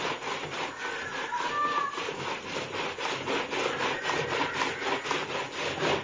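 Plunger mixer churning white liquid in a lidded plastic pitcher: rhythmic swishing strokes, about three a second, that stop near the end.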